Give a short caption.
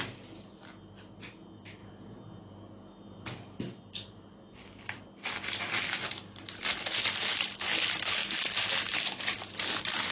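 A foil cookie wrapper being crinkled and pulled open by hand.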